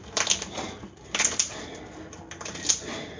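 Homemade slime being kneaded and stretched in the hands, giving a few short, sharp pops and crackles as it is squeezed, about a second apart.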